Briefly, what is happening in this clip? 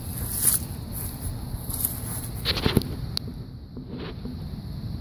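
Scattered short rustles and crunches of dry leaves and grass underfoot as the cat and the person filming walk across the lawn, over a steady low rumble of wind on the microphone.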